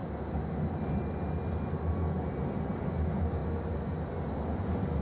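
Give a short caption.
SL tram running, heard from inside the passenger cabin: a steady low rumble of wheels on rails and running gear.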